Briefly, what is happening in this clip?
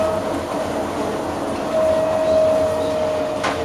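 Basel tram running along its track, heard from inside the car: a steady rumble with an electric drive whine whose pitch rises gently, holds.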